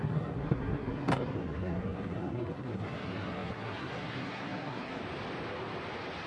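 Explosive demolition charges cutting the columns of an earthquake-damaged freeway overpass: one sharp blast about a second in, over continuous rushing noise that gets brighter about two and a half seconds in as the span comes down in dust.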